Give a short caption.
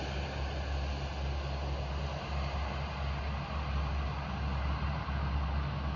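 Low, steady rumble of a distant Airbus A330 airliner's jet engines as it lands and rolls out on the runway, with a faint hiss above it.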